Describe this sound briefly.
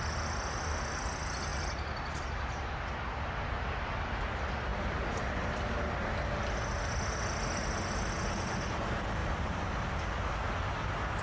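Steady outdoor background noise with a strong low rumble.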